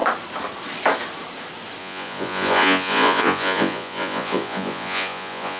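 A wooden board knocking and sliding on a wooden workbench top as it is set against a bench dog and pushed into place. A few light knocks come first, then a louder run of rubbing and knocks midway, then a few scattered taps.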